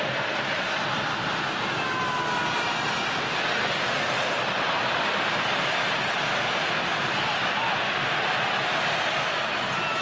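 Football stadium crowd noise: a steady roar of many voices, with a few faint short whistles over it.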